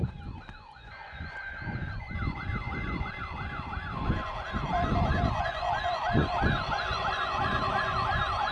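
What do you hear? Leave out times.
Several NOAA weather radios sounding their warbling, siren-like alert alarms together for a Required Weekly Test.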